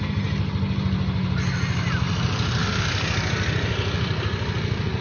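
Motor vehicle engine running steadily at low speed, a low even pulsing hum.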